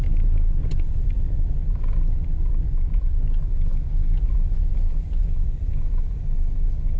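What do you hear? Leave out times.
Steady low rumble inside a slowly moving car: tyres on a cobbled road and the engine, heavy on the microphone, with scattered light rattles and clicks.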